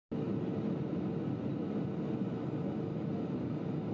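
Cabin noise inside a Boeing 737-800 in flight: a steady drone from its CFM56-7B turbofan engines and rushing air, with a constant hum running through it. It starts suddenly just after the beginning.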